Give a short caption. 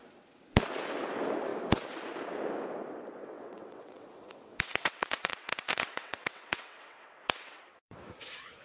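Homemade 2.5-inch (63 mm) aerial star shells being fired.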